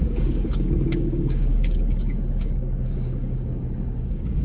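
Dodge Grand Caravan minivan driving on a rough dirt track, heard from inside the cabin: a steady low engine and road rumble with scattered small clicks and knocks.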